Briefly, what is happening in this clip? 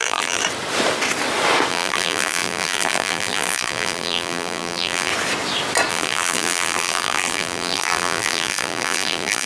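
Irregular metal clinks and knocks as an old steel foot pump's cylinder, pivot pin and pedal frame are handled and taken apart by hand.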